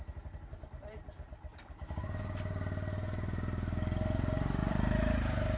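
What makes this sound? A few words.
auto-rickshaw engine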